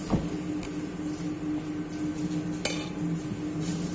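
Steady hum and hiss of kitchen ventilation under the small sounds of a kitchen knife working a pumpkin: a dull knock about a third of a second in, and a sharp knife-on-board clack near the three-second mark, the loudest sound.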